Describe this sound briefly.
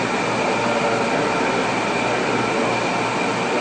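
Steady machinery hum of a fish-tank room, with a thin high whine held over an even hiss.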